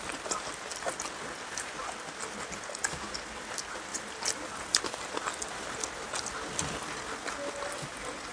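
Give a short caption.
Close-up eating sounds: a person chewing a mouthful of rice and curry, with irregular wet smacks and sharp clicks. Fingers mixing and picking at food on a steel plate add to the clicks.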